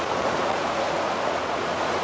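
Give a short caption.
Steady rush of sea water past a moving ship, with wind buffeting the microphone and a low, even hum underneath.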